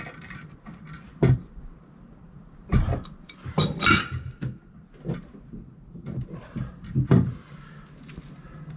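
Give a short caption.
Irregular metal clicks, clanks and scrapes from hand tools working the metal conduit offset fitting between an electrical panel and a small box.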